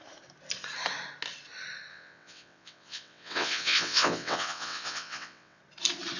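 Soft paper rustling as the cover and pages of a paperback book are opened and turned by hand, in a few separate handlings, the loudest about three and a half seconds in, with the person's breathing audible.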